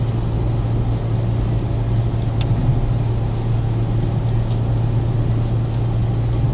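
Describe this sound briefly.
Car engine and road noise heard from inside the cabin while driving.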